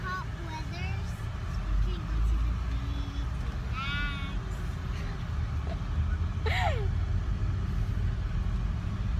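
Steady low road and engine rumble of a moving car, heard from inside the cabin. It is broken by a click at the very start and by two short high-pitched voice sounds about halfway through.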